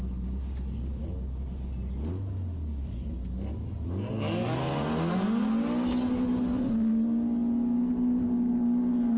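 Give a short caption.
Honda Civic EK's B-series race engine heard from inside the car.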